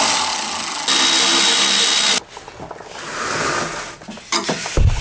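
Cordless power ratchet running in bursts as it spins out the 13 mm bolts of the front sway bar mounts, with a short pause partway through and a low knock near the end.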